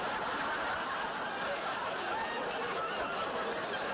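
Studio audience laughing, one long, loud, steady wave of laughter.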